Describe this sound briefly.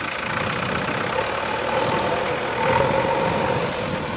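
JCB 3DX backhoe loader's diesel engine running steadily as the machine moves about, with a steady whining tone over the engine.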